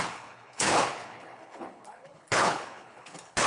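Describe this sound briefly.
Pistol shots from a 9mm Glock: about a dozen fired at an uneven pace.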